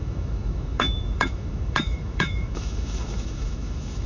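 Four sharp knocks, in two quick pairs, of a hand tool tapping thin wooden stakes down into the mud of a clay fish trap, each with a short clinking ring.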